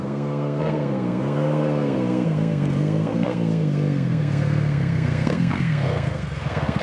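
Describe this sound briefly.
Off-road motorcycle engines revving up and easing off again and again, the pitch climbing in repeated rises as the bikes accelerate along a dirt trail.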